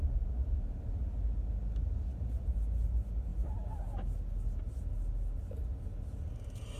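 Low, steady rumble inside a car's cabin, with a few faint, brief small sounds about four seconds in.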